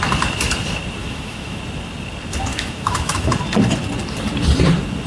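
Laptop keyboard typing: scattered keystroke clicks in a short run at the start and again about two and a half to four and a half seconds in, over a faint steady high tone.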